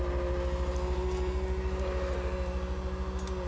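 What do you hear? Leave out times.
A machine's motor whirring steadily with a fast pulse and a steady hum.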